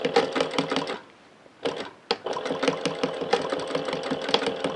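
Sewing machine running at a slow, turned-down speed, the needle clicking rapidly in short stitch runs that stop about a second in and start again about half a second later. These are the back-and-forth tacking stitches that fix a webbing ladder to fabric.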